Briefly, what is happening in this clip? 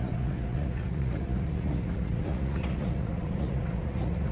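Diesel engines of heavy construction machinery running steadily.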